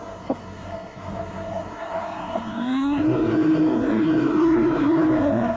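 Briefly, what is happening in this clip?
Electric ducted fan of a FliteTest Viggen RC jet on a 4S battery, whining in flight.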